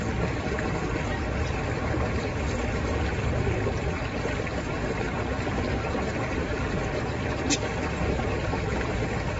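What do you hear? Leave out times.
Steady trickle of flowing water.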